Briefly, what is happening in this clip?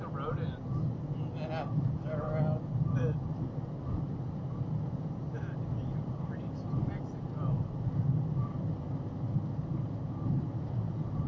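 Steady low drone of a truck's engine and tyres heard from inside the cab while cruising at about 60 mph on the highway.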